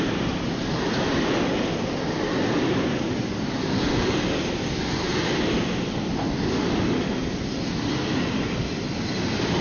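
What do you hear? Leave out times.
Freight train of covered sliding-wall wagons passing close by.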